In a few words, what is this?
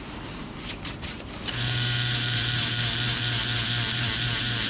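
tattoo machine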